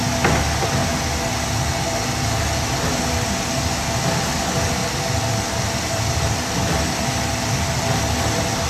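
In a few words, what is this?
workshop hum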